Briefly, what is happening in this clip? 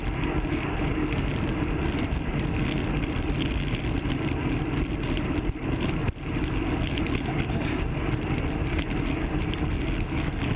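Steady rush of wind and road noise buffeting a handlebar-mounted camera on a moving road bike.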